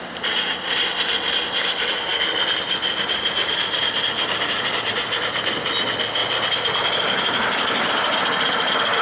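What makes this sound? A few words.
steam locomotive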